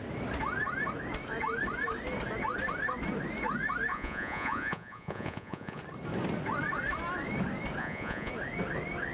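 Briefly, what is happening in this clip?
Aerial fireworks display: shells bursting in quick succession, with dense runs of shrill, rapidly repeating pitch sweeps over the bangs.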